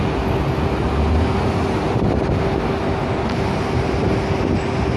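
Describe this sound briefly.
Steady outdoor city-street noise of passing traffic and wind on the microphone, with a constant hum running underneath.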